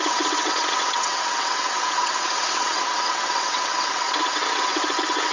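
Insects, likely crickets, trilling steadily in a high-pitched chorus.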